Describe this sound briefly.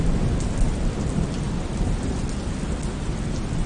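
Steady heavy rain with rolling thunder.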